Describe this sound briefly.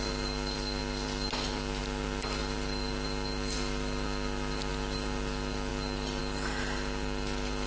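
Steady electrical mains hum: a low buzz made of several evenly spaced steady tones.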